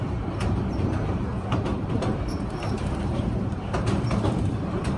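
Myanmar Railways passenger train running along the track, heard from inside the carriage: a steady heavy rumble with irregular knocks and rattles from the wheels and carriage.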